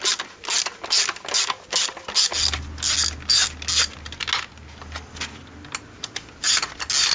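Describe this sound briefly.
Hand ratchet clicking in quick runs of short strokes as hex bolts are backed out inside a gearbox bell housing.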